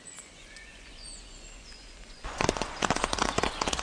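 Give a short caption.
Birds chirping.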